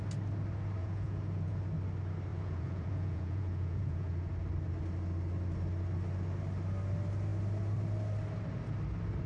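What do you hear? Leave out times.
Mitsubishi Lancer Evolution X's turbocharged four-cylinder pulling steadily at about 3,000 rpm, heard from inside the cabin.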